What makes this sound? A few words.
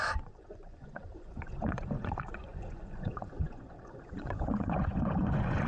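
scuba regulator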